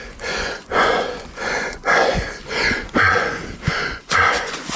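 A mountain biker breathing hard and fast from the climb, about two breaths a second. A single sharp knock comes about four seconds in.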